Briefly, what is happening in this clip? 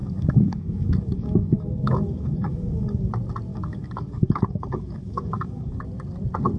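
Muffled underwater swimming-pool sound as heard by a submerged camera: a steady low rumble with many scattered sharp clicks and knocks.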